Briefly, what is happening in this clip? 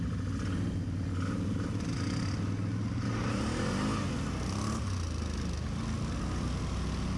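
ATV (quad bike) engines running close to the microphone as the quads pull away.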